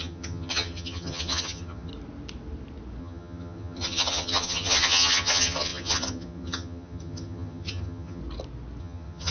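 Crinkling and tearing of a plastic protein-bar wrapper being opened and handled, with scattered sharp crackles at first, a louder stretch of dense crinkling midway lasting about two seconds, then a few isolated crackles while a bite is chewed.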